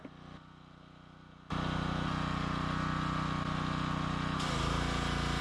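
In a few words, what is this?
pressure washer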